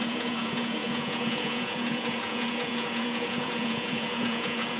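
KitchenAid stand mixer running steadily at low speed, its wire whip beating eggs into creamed butter and sugar in a stainless steel bowl: an even motor hum with no change in pitch.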